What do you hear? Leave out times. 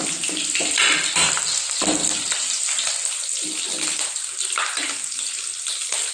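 Grated garlic and curry leaves sizzling in hot oil in a kadai, a steady high hiss. A steel ladle stirs through it.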